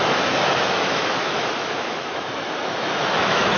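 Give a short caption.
Lake Erie storm surf, driven by gale-force winds, breaking and washing over a flooded concrete dock, with wind buffeting the microphone.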